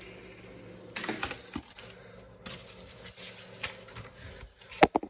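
Coffee-maker box and its plastic wrapping being handled: scraping and rustling, then a quick cluster of sharp knocks about four and a half seconds in.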